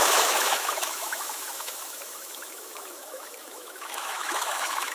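Running water like a flowing stream, a soft steady rush. It fades down over the first couple of seconds and swells briefly again near the end.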